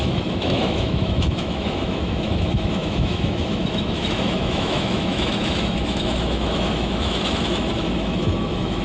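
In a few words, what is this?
aircraft engine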